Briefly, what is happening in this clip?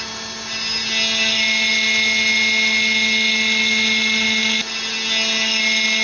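Makera Carvera Air desktop CNC milling slots in 1/8-inch aluminum plate with a single-flute carbide end mill, spindle at 12,000 RPM. The cut makes a steady pitched whine with a high singing edge, dipping briefly a few times as the cutter works back and forth along the slot.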